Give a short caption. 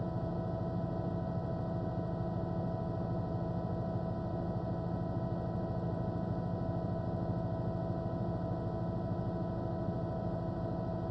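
Steady drone of a helicopter in flight: several constant whining tones over a low, fast-pulsing rumble.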